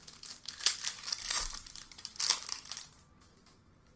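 Foil wrapper of an Upper Deck hockey card pack crinkling as it is handled and opened, with louder crackles about one, one and a half and two and a half seconds in.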